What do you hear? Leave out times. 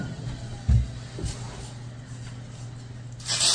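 Power Mac G4 running with a steady fan hum and occasional sharp clicks from its hard drive, which is failing to boot.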